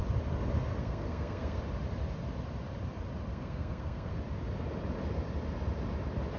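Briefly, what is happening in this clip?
Sea waves breaking and washing ashore.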